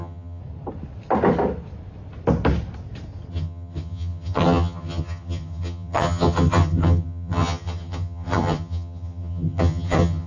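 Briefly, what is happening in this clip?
Boat's metal rub rail being pulled and worked off the hull.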